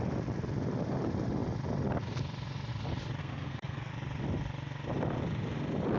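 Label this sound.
motorcycle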